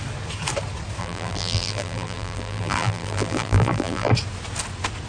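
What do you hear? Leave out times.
Handling knocks and clatter.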